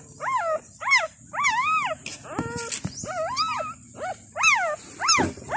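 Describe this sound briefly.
Two-day-old puppies crying.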